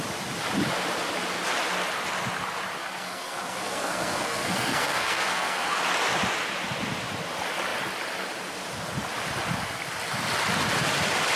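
Sea waves breaking and washing on the shore in a steady rushing hiss that surges louder about halfway through and again near the end, with wind buffeting the microphone.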